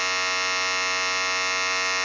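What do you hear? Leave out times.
Electric hair clippers running steadily at an unchanging pitch, a continuous buzz with no starts or stops.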